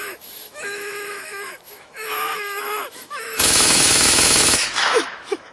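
A young man's muffled sobbing and wailing through a taped mouth, in several drawn-out cries. Then, past the middle, a burst of automatic gunfire lasting about a second, the loudest sound here, followed by a few short faint sounds.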